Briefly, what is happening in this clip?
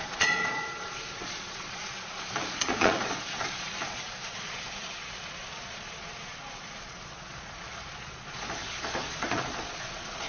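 Sliced onions frying in oil in a metal wok.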